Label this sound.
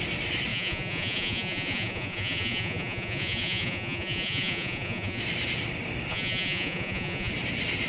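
crickets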